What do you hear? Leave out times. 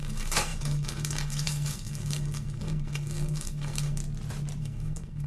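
Rummaging through craft supplies: plastic packaging rustling and crinkling.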